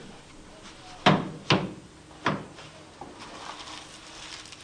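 Three sharp knocks in quick succession, the last about a second after the first two.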